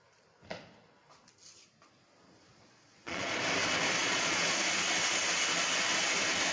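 Firework fountain (anar) spraying sparks with a loud, steady hiss that starts suddenly about three seconds in. Before it are a few faint pops and crackles from the lit fuse.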